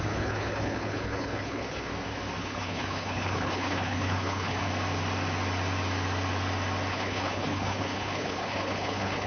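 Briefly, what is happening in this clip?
The engine and spinning blade of an Enterprise circular sawmill run steadily, not cutting, while the log is set on the carriage.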